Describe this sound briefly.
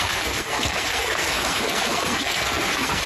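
Seawater lapping and trickling against a rocky shoreline: a steady wash with many small, irregular splashes and drips.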